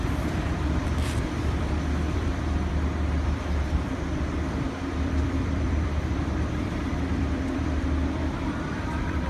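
A train rumbling steadily across a steel railway bridge, a low continuous rumble with a hum over it.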